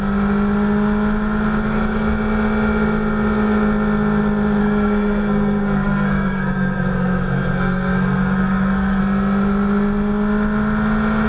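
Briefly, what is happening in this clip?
Sport motorcycle's engine running steadily at cruising speed, with wind noise.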